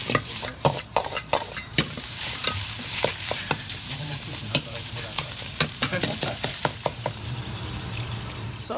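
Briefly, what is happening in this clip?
Fried rice being stir-fried in a wok over a high gas flame: a steady sizzle with many sharp clacks and scrapes as it is stirred and tossed.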